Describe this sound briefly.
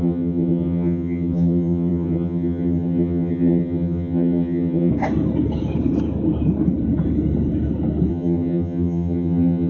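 Steady drone of a Boeing 737's jet engines and rushing air, heard inside the passenger cabin by the wing during the climb after takeoff. It stays loud and even.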